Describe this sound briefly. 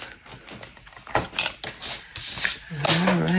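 Paper planner pages rustling and tapping as they are fitted back onto the metal rings of a ring-bound planner.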